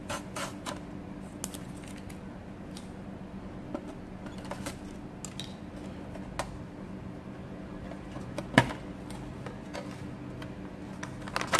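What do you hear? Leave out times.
Hands handling a printed metal tin and the foil snack bag inside it.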